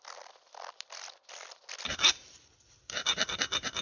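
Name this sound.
metal scraping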